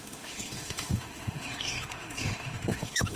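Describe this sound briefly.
Scattered sharp clicks and knocks from hands and tools working at a car's brake caliper and garage floor during brake bleeding.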